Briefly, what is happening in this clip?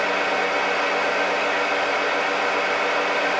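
Ninja hot and cold blender running steadily on its medium blend setting, its motor whirring as it purées a cooked sauce smooth.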